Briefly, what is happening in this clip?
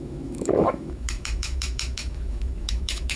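Cooked lobster shell cracked and snapped apart by gloved hands.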